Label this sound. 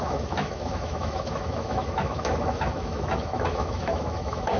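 frying pan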